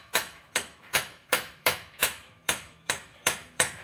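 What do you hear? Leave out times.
Hammer blows on the CV axle of a 2000 Honda Odyssey, tapping it loose from the wheel hub.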